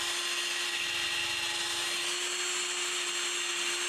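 Cordless drill spinning a wire wheel brush against a corroded steel door pivot pin, scrubbing off rust and grime. A steady motor whine runs under the hiss of the wire bristles on the metal.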